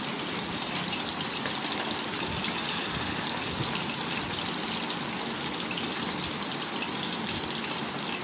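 Anchovies deep-frying in hot oil in a small steel pan: a steady sizzle with fine crackling.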